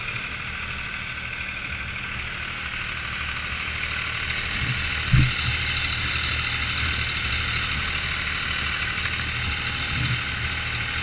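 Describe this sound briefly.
John Deere farm tractor's engine running steadily while driving across rough ground.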